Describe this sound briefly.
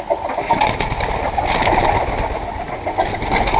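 Domestic pigeons cooing in several spells, with scattered clicks in between.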